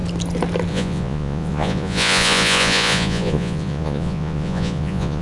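A fountain drink being sipped through a straw from a large paper cup: one rush of noise lasting about a second, among a few small handling clicks, over a steady low hum.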